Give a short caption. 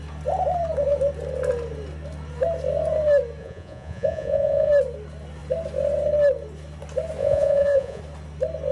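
Ringneck dove (puter) cooing.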